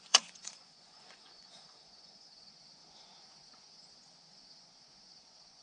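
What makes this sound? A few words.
insects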